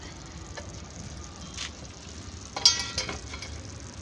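Pot of chicken pulao sizzling faintly and steadily over a wood fire, with a short metal clatter of a utensil against the pot about three seconds in.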